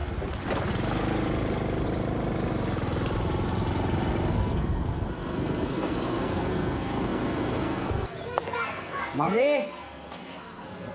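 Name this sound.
wind noise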